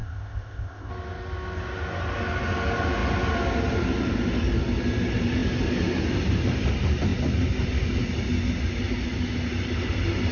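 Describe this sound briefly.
DB Cargo Class 193 Siemens Vectron electric locomotive approaching with a long intermodal freight train of trailers on pocket wagons. A rising rumble carries a few steady whining tones as the locomotive nears.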